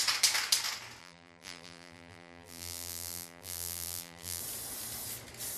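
Aerosol spray-paint can spraying onto a canvas in several long hisses separated by brief breaks, after a flurry of short sharp sounds in the first second.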